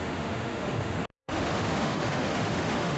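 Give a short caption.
Waterfall water rushing over rocks, a steady loud hiss of falling water.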